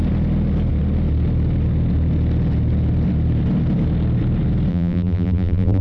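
Suzuki Hayabusa's inline-four engine running steadily on the move, loud and low. Its pitch drops briefly near the end.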